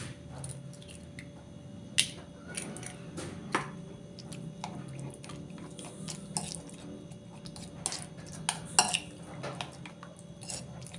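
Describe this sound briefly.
Metal spoon clinking and scraping against a ceramic bowl in irregular taps while ground chicken is mixed.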